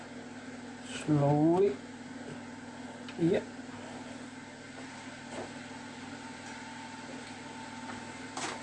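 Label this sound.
room hum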